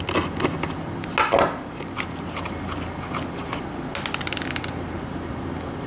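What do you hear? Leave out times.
Small metal clicks and scrapes as a screwdriver and fingers work old wiring off the terminals of a rusty hot wire relay.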